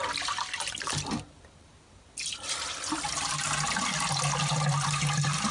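Rice grains swished by hand in a glass bowl of water, splashing, then after a short break the cloudy rinse water poured off through a metal sieve into the sink in a steady stream.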